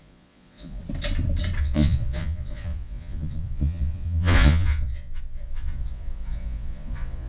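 Metal knocks and clanks as the power head of a Mercury Thunderbolt 500 50 hp outboard is worked loose from its mid cowl, the loudest knock about four and a half seconds in. A steady low hum starts about half a second in and runs under the knocks.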